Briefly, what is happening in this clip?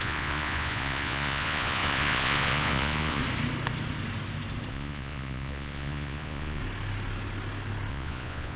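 Street traffic: a steady low hum of road traffic.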